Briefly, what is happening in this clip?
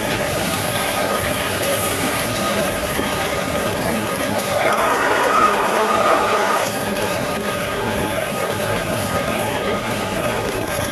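Inside the cab of an Alco WDM3D diesel locomotive running at speed: steady engine and running noise.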